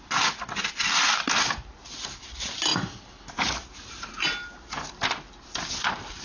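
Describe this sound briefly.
A freshly sharpened Samura kitchen knife slicing through a hand-held sheet of paper, over and over.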